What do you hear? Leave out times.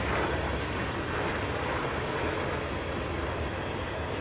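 A CN freight train's cars rolling past on the main line with a steady rumble of wheels on rail.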